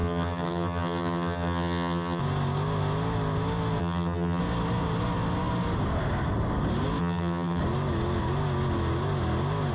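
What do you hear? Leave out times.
Dirt modified race car's V8 engine running hard, heard from inside the cockpit. Its pitch dips and climbs back several times as the driver lifts for the tight corners of a short oval and gets back on the throttle down the straights.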